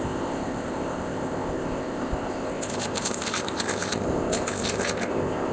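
A fast-flowing river rushes steadily. From about two and a half seconds in, short crackling, crunching sounds come and go over it.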